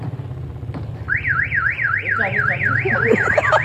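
Car alarm siren wailing, its pitch sweeping quickly up and down about four times a second, starting about a second in right after a short click. A steady low hum runs underneath.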